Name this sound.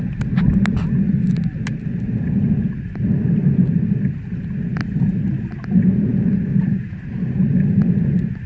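underwater water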